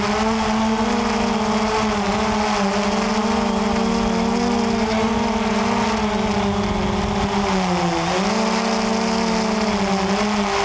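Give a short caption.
Quanum Nova quadcopter's four brushless motors and propellers buzzing in flight, heard from the camera on board. It is a steady hum whose pitch wavers and dips briefly a couple of times as the throttle changes, with wind rushing over the microphone.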